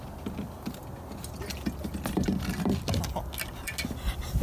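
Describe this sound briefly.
Knocks, clatter and rustling from hauling in a magnet fishing rope with a heavy catch and handling the camera, over wind rumble on the microphone.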